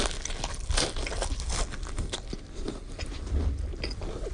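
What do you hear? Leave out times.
A person eating crispy fried chicken and fries close to the microphone: irregular crisp crunching bites and chewing.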